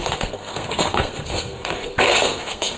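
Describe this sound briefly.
Handling noise as the camera is moved and set down on a wooden floor.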